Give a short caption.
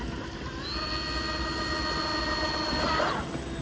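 Whine of an RC boat's twin Roxxy 1960kv brushless outrunner motors driving TFL water jets at high throttle.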